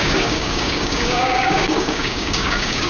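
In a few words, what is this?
rooster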